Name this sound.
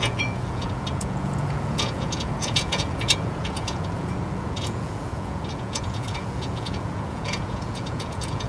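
bolt and nuts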